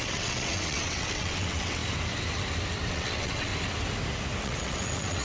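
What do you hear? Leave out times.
Steady outdoor ambience made up of a low rumble of road traffic, with a faint mix of distant voices.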